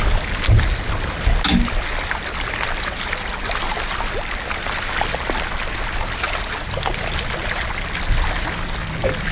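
Water lapping and trickling around a small boat's hull, with a low thump about half a second in and a sharp knock about one and a half seconds in.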